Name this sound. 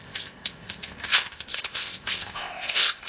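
foil wrapper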